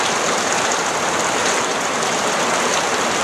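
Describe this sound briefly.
Rain falling on a corrugated tin roof: a steady, dense patter of drops on the metal sheets.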